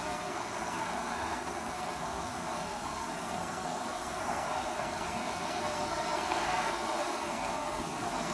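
Handheld blowtorch burning with a steady, even hiss.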